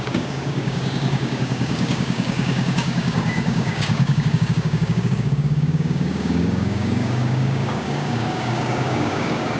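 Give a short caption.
Motor traffic passing on a street, engines running.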